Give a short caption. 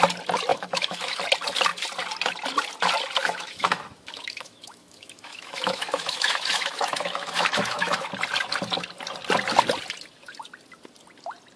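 Water sloshing and splashing in a plastic bucket as a hand scrubs a textured wall-art panel underwater.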